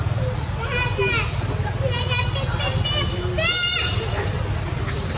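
Baby macaque giving three shrill squeals that rise and fall in pitch, spaced about a second apart, the last and loudest past the middle.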